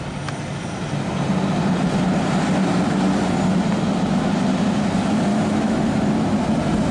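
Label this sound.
fire engine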